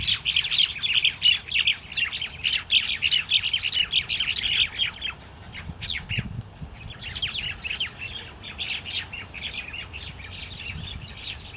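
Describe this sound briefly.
A flock of crested mynas chattering: a dense, unbroken mass of overlapping chirps and squawks.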